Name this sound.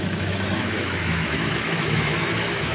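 traffic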